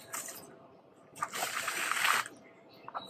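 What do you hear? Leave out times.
White paper wrapping crinkling and rustling as it is pulled off a canvas painting: scattered sharp crackles.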